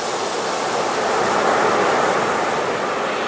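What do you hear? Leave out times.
Ocean surf.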